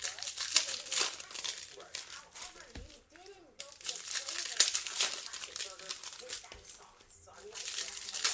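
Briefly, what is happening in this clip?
Foil trading-card packs being torn open and their wrappers crinkled by hand, in irregular bursts of rustling.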